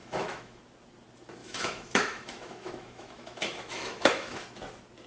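Small cardboard processor retail box being worked open by hand: scattered fingernail scrapes, paper rustles and light taps as the sealed edge is picked and the flap pried loose, with the sharpest click about three and a half seconds in.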